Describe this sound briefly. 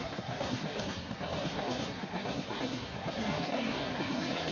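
An Indian Railways ALCO WDM-3A diesel locomotive passing close at speed.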